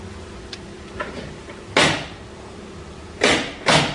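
A few sharp clicks or knocks, each dying away quickly: faint ticks in the first half, a loud one about halfway through and two more near the end.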